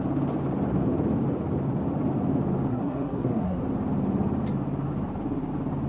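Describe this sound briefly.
Coast Guard Jayhawk helicopter running on a ship's flight deck after touchdown, turbine engines and main rotor turning at a steady, loud drone.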